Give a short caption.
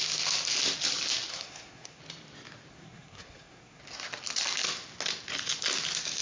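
Thin plastic film wrapped around a network switch crinkling as it is handled, in two spells.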